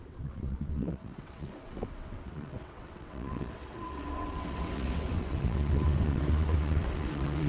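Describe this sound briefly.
The nose-suspended (tsurikake) traction motors of Izuhakone Railway's Kode 165 electric car give a gear whine that climbs in pitch again and again as the car accelerates away, hauling a 5000-series EMU. Wheels clatter over rail joints and points underneath.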